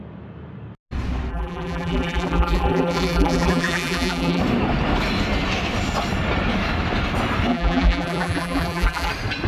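A diesel passenger train running past close by, locomotive then coaches, as a loud, dense, steady rail noise. It cuts in abruptly about a second in, after a short stretch of quieter background.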